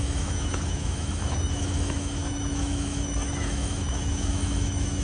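Steady low rumble with a constant droning hum over it, an unchanging outdoor background noise.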